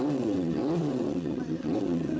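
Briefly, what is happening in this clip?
Suzuki GSX250FX 250 cc inline-four motorcycle engine, heard through its aftermarket exhaust, being started: the starter whirs in two short bursts.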